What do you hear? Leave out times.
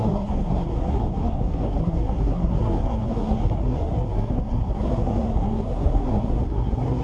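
Heavy wind rush on the microphone of a riding motorcycle, with the Suzuki GSX-S750's inline-four engine underneath, its note slowly rising and falling with the throttle through the curves.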